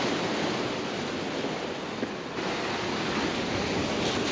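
Ocean surf breaking against the jetty's boulders, a steady wash, with wind rumbling on the microphone.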